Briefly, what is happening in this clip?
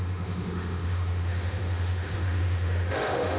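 BNSF diesel locomotive horn sounding four blasts, the third one short, in the long-long-short-long pattern of the standard grade-crossing signal. Under it runs the steady low rumble of the coal train's locomotives and cars rolling past.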